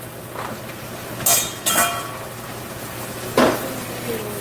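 Metal cookware clanking: three sharp knocks from a stainless steel skillet and a utensil, about one and a half seconds in, half a second later, and again past three and a half seconds. The second knock rings briefly.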